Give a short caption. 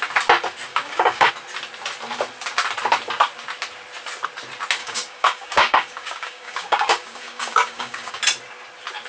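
Knocking and clattering of timber and MDF shelving being handled and fixed together.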